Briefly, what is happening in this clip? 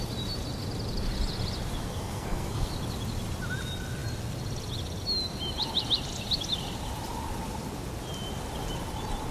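Outdoor nature ambience.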